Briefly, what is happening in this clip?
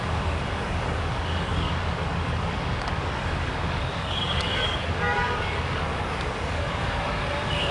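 Steady traffic din with several short, high horn toots over it.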